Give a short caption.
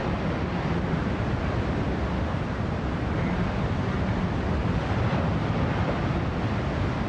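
Heavy ocean surf breaking without pause, with wind rumbling on the microphone.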